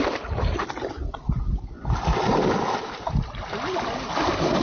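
Shallow muddy water splashing and sloshing as a man wades and plunges a bamboo plunge-basket fish trap (ottal) into it, growing louder about two seconds in.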